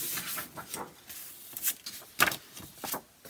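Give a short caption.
Craft supplies being rummaged and handled: rustling of a plastic-sleeved clear stamp set being picked up, with several sharp knocks.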